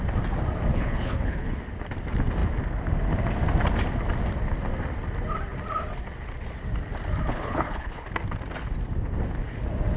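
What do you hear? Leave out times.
Wind buffeting a helmet-mounted camera's microphone on a fast mountain-bike descent, with the tyres rumbling and the bike rattling over a rough dirt trail.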